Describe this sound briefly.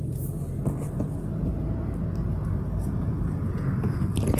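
Car driving slowly, heard from inside the cabin: a steady low engine and road rumble.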